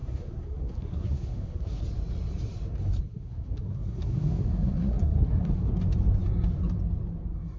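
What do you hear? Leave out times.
Honda car's engine and road rumble heard from inside the cabin while driving: a steady low rumble that dips briefly and swells again.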